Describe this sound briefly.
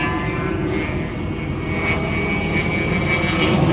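A-10 Warthog jet flying overhead, its twin turbofan engines giving a high whine over a broad rush that grows louder as it passes.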